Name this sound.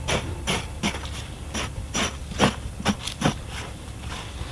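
hoe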